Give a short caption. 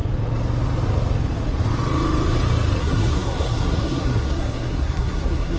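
Motorcycle engine running at low speed in stop-and-go traffic, with the low rumble of surrounding cars and a bus, and car horns honking now and then.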